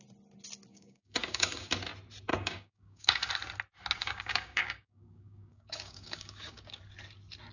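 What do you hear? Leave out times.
Close-miked plastic and foil wrappers of chocolate bars and wafer cones being torn open and crinkled, in a string of rustling bursts with a few short sharp snaps between them.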